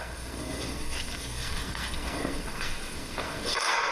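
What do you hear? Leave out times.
Scattered metallic clicks and clinks from a ratchet and socket working a bolt loose.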